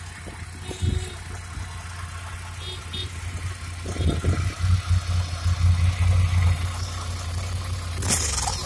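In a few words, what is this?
motorcycle engine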